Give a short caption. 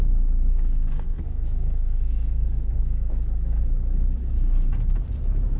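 Mitsubishi Montero 4x4 driving along, a steady low engine and road rumble with the odd light knock.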